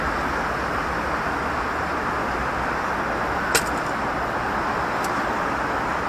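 Steady city street traffic: a continuous wash of passing cars. About three and a half seconds in comes one sharp click, and a fainter one about a second and a half later.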